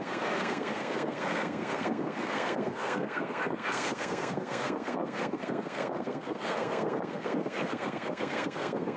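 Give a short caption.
A passenger train running along the line.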